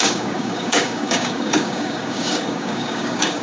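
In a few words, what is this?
pry tool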